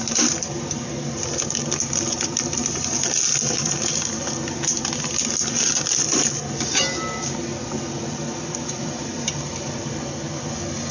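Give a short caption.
Food-preparation handling sounds at a cutting board.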